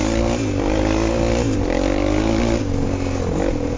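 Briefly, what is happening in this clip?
Honda 400EX quad's single-cylinder four-stroke engine running under constantly changing throttle, its pitch rising and falling as it is ridden along a dirt trail.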